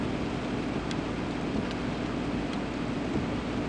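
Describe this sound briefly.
Steady wind noise with a constant low hum underneath and a few faint clicks.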